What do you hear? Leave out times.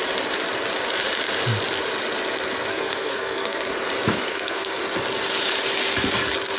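Shredded banana flower frying in oil in a non-stick pan: a steady sizzle with scattered clicks of a spoon stirring against the pan.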